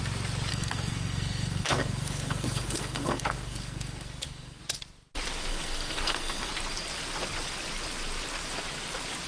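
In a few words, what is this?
machete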